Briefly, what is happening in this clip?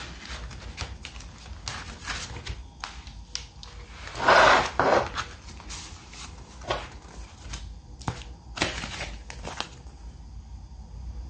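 Paper handled: stiff journal pages, flaps and tags rustling and flapping.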